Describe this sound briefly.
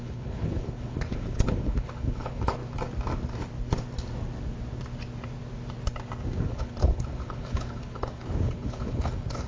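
Plastic battery holder being pried and pushed out of a small device's case by hand.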